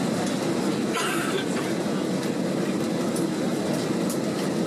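Steady cabin noise of a Boeing 767-300ER in flight: the even rush of airflow and engines heard from a passenger seat. A brief clatter sounds about a second in.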